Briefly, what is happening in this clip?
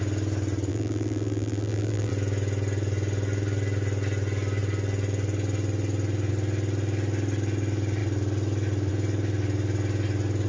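Suzuki LT125 quad's small air-cooled four-stroke single idling steadily on a freshly fitted aftermarket carburetor.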